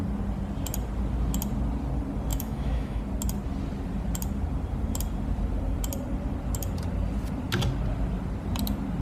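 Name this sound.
computer mouse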